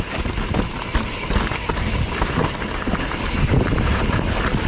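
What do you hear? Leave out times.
Wind buffeting the microphone of a camera riding along on a mountain bike, over frequent knocks and rattles from the bike jolting across rough trail.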